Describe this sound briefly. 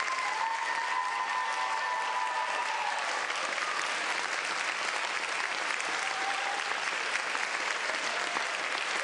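Audience applauding steadily.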